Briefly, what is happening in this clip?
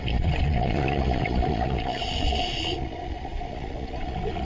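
Scuba diver breathing through a regulator underwater.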